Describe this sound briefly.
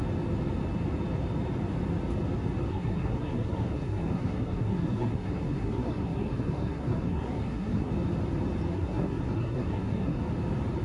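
Steady cabin noise inside an Airbus A320-214, the drone of its CFM56 turbofan engines and the rush of air over the fuselage, with a few faint steady tones above the low rumble.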